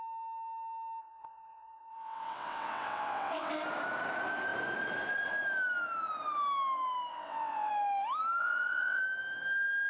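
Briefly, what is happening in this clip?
A 2018 Pierce Enforcer fire engine responding.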